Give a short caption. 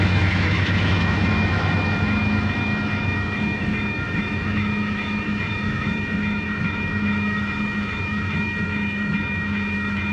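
Union Pacific diesel locomotive passing.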